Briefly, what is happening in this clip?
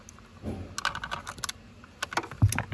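Quick plastic clicks and rattles of hands working the clips of a 2010 Audi A3's steering column switch unit.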